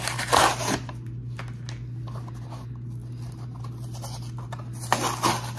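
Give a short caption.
Cardboard backing of a Hot Wheels blister pack being torn and peeled off its plastic blister by hand, in a series of short rips and crackles with pauses between them.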